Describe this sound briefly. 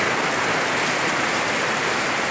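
Heavy rain pouring down steadily, with gentle swells in intensity.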